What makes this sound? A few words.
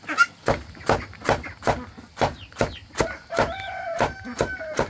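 chicken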